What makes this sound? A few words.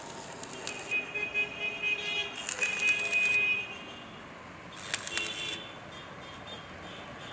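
hammer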